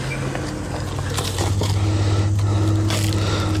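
Stretch-wrap film unwinding off the roll of a firewood bundler as a bundle of split wood is pushed through the hoop. It makes a steady, loud crackling buzz that builds over the first second and stops suddenly near the end. The owner calls this Uline film much louder than the quiet kind and puts the noise down to how the plastic is made.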